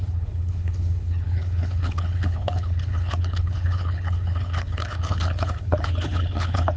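A steady low hum under scattered light clicks and rustles as a plastic bottle rig and its line are handled.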